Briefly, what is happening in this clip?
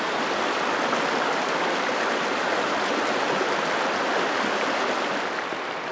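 River water rushing over rocks and shallow rapids, a steady rushing.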